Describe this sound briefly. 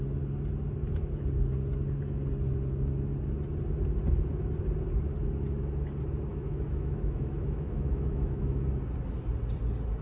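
Car pulling away from a standstill, heard from inside the cabin.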